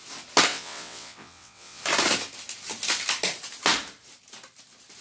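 Plastic packaging crinkling and rustling as wrapped parts are handled in a box, with a couple of sharp knocks, one about half a second in and one near the end.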